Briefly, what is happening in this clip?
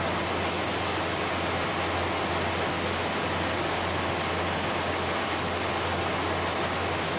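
Steady drone of idling diesel truck engines with an even hiss, unchanging throughout.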